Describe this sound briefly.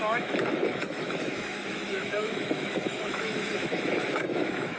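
Body-camera audio of a patrol car's trunk being opened and gear inside it being handled, under muffled voices, with a few sharp clicks.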